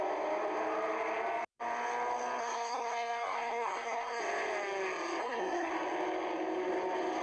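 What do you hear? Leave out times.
Several race car engines running at speed together. Their overlapping notes drift slowly up and down in pitch.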